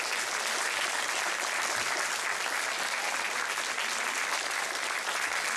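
Audience applauding steadily, dense clapping.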